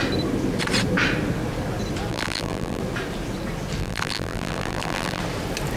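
Several short, sharp clicks at irregular intervals, some in quick pairs, over a faint steady background.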